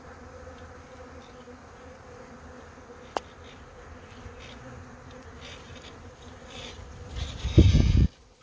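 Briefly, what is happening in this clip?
A newly settled honeybee swarm buzzing steadily, the hum of many bees clustered on a branch.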